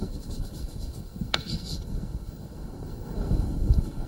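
Chalk writing on a chalkboard: light scratching strokes, with one sharp tap about one and a half seconds in.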